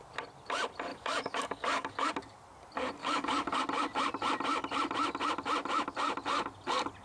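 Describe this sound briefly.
Cordless drill driving a screw into wood slowly in short bursts.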